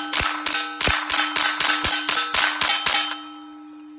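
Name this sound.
gunfire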